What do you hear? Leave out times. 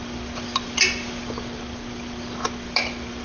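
Hand carving with a knife.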